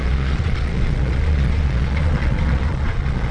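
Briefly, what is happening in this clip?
Steady rushing rumble of wind buffeting a helmet-mounted GoPro's microphone, mixed with the hiss and scrape of skis running over snow.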